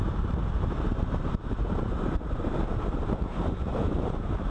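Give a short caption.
Car driven at speed on a race circuit, heard through a microphone mounted outside on the door: a steady rush of wind buffeting the microphone over engine and tyre noise.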